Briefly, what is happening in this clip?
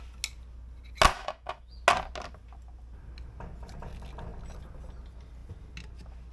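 Metal tools tapping on the cast-iron hydraulic pump housing of a John Deere Model M.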